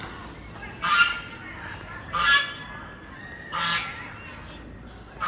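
A goose honking repeatedly: four short calls, about one every one and a half seconds.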